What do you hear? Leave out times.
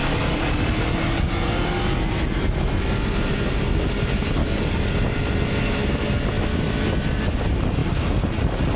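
Sport motorcycle engine accelerating through the gears, its pitch rising in repeated sweeps over a steady rush of wind and road noise.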